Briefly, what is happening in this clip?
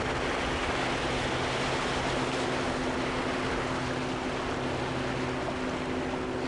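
Small ocean waves washing over seaweed-covered rocks.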